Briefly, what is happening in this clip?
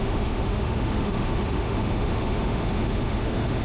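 Comco Ikarus C42 microlight's engine and propeller running steadily, heard inside the cockpit with the rush of wind around the airframe.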